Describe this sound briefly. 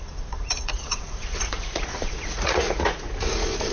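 Scattered light knocks and clicks of small household objects being handled and set down.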